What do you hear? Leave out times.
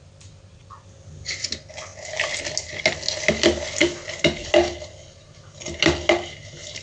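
A steel spoon stirring salt into vinegar with whole spices in a plastic tub, scraping and clicking quickly against the tub, with a few short pauses.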